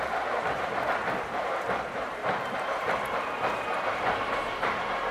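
Steady, dense noise of a large crowd, many people moving and talking at once, with faint scattered clicks.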